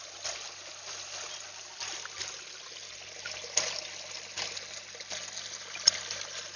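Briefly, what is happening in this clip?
Rainwater trickling and pouring over a concrete ledge into a shallow pool, a steady splashing with a few short, louder splashes.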